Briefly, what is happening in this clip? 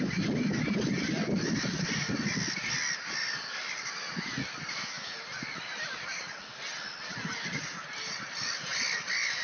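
A busy chorus of waterbird calls, with honking and harsh cawing calls.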